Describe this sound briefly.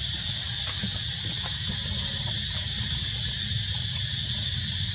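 Steady, high-pitched chorus of insects droning without a break, over a low background rumble.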